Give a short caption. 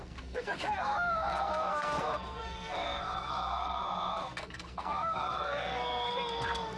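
A person screaming in long, high-pitched, wavering cries, one after another.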